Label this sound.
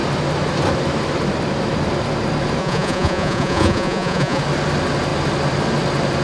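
car lift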